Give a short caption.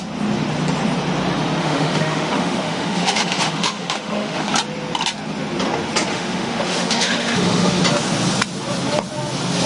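Cleaver chopping frogs on a thick round wooden chopping block: irregular sharp knocks, over a steady low hum.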